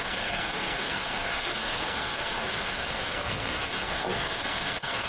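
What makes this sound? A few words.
frying food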